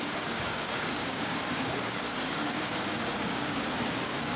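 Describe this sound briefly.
Steady rush of water falling over the edge of a fountain basin in a continuous sheet.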